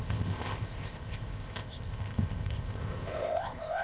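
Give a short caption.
Chickens in a run, faint: scattered small peeps from chicks, with hens clucking.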